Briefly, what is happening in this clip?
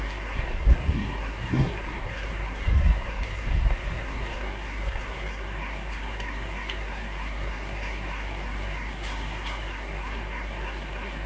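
Steady electrical hum from the microphone and sound system, with a stack of steady tones.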